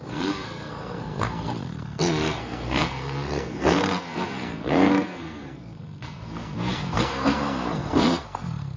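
Dirt bike engines revving hard again and again. The pitch rises and falls with each burst of throttle, with several sudden loud surges.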